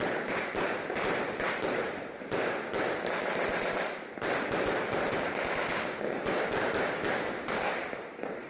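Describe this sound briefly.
Aerial fireworks going off in a continuous barrage of bangs and crackling, one burst close on another with no pause.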